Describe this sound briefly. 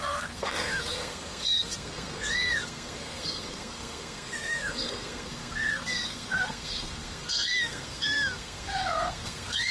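Young kittens mewing: many short, high calls that rise and fall in pitch, one after another with brief gaps, some overlapping.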